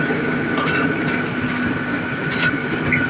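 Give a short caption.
Heide Park's Panoramabahn elevated ride train running along its track: a steady rumble with a constant hum and a few faint clicks.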